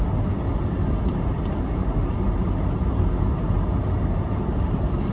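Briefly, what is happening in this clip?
Steady low rumble of engine and tyre noise from a car driving slowly down a snowy highway, heard from the following vehicle, with no distinct events.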